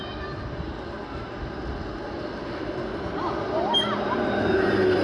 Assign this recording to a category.
Soundscapes > Urban